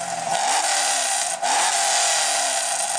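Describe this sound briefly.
2010 Chevrolet Camaro engine fitted with SLP headers, high-flow catalytic converters and the stock rear exhaust, heard from behind the tailpipes.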